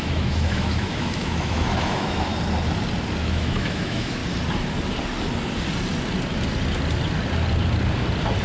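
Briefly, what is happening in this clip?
Road noise heard from a moving bicycle: an uneven low rumble of traffic and air movement that swells and eases, with a few faint clicks.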